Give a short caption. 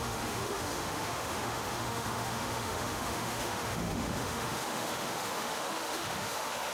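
Steady rush of running water from a backyard water feature.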